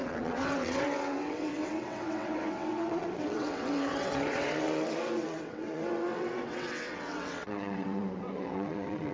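Rally cars revving hard through tight turns, the engine note rising and falling as they brake and accelerate, with bursts of tyre squeal. For most of the stretch these are Porsche 911 air-cooled flat-six engines; a different car's engine takes over after a cut about seven and a half seconds in.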